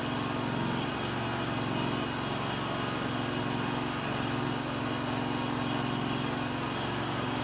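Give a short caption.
Ferris zero-turn mower's engine running steadily while the mower is driven a short way.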